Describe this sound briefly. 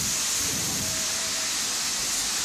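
A market vendor's truck engulfed in flames, burning with a loud, steady rushing and crackling noise.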